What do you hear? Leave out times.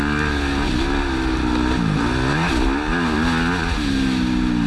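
Motocross bike engine, heard up close from a camera on the bike, revving up and down again and again as the throttle is opened and closed through the track's straights and turns, with a few sharp knocks from the bike over the rough dirt.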